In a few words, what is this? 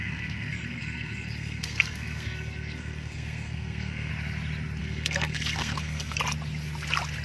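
water splashing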